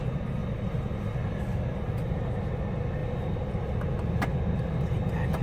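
Steady low rumble of a coach's engine and road noise heard from inside the passenger cabin, with a few sharp clicks, the plainest one past the middle.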